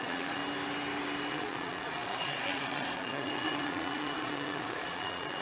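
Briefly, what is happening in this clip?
Electric air blower running continuously, blowing dust out of an air handling unit's heating fan section: a steady rush of air with a steady high whine.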